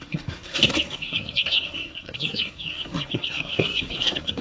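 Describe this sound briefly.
Young Wyandotte chicks peeping continuously, a dense chorus of short, high cheeps. A few knocks stand out above it.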